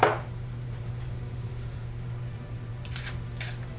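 A sharp clink right at the start, then a hand-held pepper mill being twisted over a bowl, giving short grinding strokes about three a second from about three seconds in. A steady low hum runs underneath.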